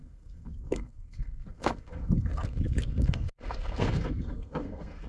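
Boat noise on open water: a low rumble of wind and water against the hull, with scattered knocks. The sound cuts out for an instant about two-thirds of the way through.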